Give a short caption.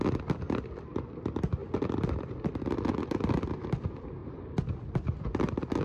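Fireworks display: a dense, continuous barrage of sharp bangs and crackling bursts, packed closely together with no let-up.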